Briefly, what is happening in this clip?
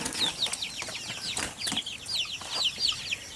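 Young chickens in a wire pen flapping and scuffling.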